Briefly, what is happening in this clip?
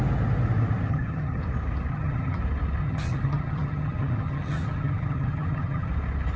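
Heavy work-vehicle engine running.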